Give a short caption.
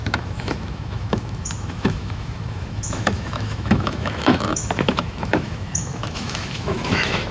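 Scattered clicks, taps and light knocks of a plastic fog-light trim bezel being pressed by hand into a car's front bumper as it is seated.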